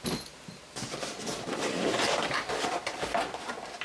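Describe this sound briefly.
Packaging being handled: a fabric carry bag, long cardboard boxes and a cardboard shipping box rustling, scraping and knocking as they are lifted out and moved, in irregular bursts.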